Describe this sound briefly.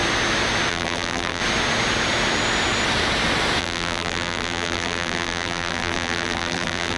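Airflow rushing over the onboard camera of a radio-controlled FPV glider in flight, with a steady low hum and a thin high whine that shifts up and down in pitch several times.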